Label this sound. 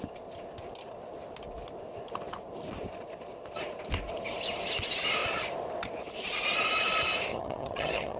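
electric screwdriver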